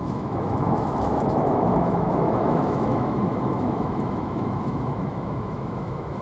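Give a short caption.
Nishi Kyushu Shinkansen Kamome N700S train heard from inside the carriage.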